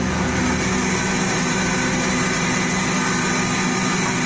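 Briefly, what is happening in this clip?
Electric thickness planer running steadily as a wooden board is fed through to plane it down to thickness.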